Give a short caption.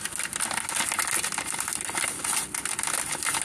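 Clear plastic bag crinkling and crackling as it is handled and doll clothes are slid into it, in quick irregular rustles with a few short pauses.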